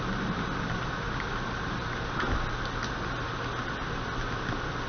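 Steady workshop background hum and hiss, with a few faint light clicks from a screwdriver turning a screw into the body of a Carter mechanical fuel pump.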